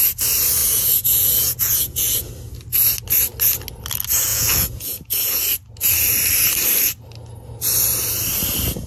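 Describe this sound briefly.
Aerosol spray paint can hissing in stop-start bursts, many quick short sprays and a few longer strokes, as paint is laid down on the board.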